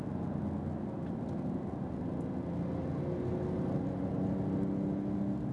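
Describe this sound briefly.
Porsche 911 Turbo S twin-turbo flat-six heard from inside the car under acceleration on track.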